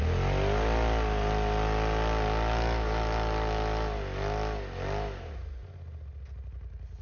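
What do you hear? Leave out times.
Polaris RZR Pro side-by-side UTV revving hard in repeated bursts, its engine pitch climbing and dropping each time, as it spins in deep snow trying to climb out of a ditch where it is stuck.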